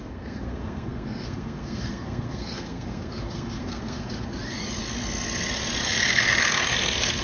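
Small electric RC short-course truck running on concrete: its motor and gears whine, swelling louder and rising in pitch about four and a half seconds in, then easing off, over a low rumble.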